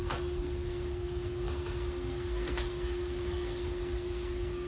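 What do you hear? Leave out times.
A steady single-pitched hum that never changes, over a low background rumble, with a couple of faint clicks.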